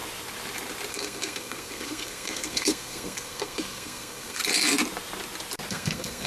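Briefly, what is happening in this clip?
Hydraulic trolley floor jack being worked, its mechanism giving off irregular light clicks and ticks while its saddle presses up into a sneaker.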